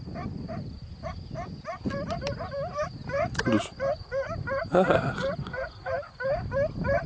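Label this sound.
animal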